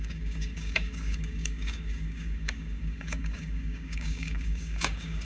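A sheet of paper being folded and creased by hand: scattered short crisp crackles and rustles, over a steady low hum.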